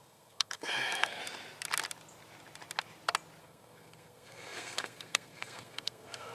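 Scattered small clicks and rustles of a handheld camera being moved, with two breathy sniffs from the person holding it: the first about half a second in, the second near four seconds in.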